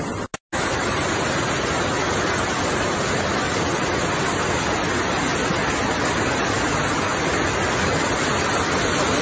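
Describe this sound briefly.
Floodwater rushing in a torrent, a steady even noise of churning water.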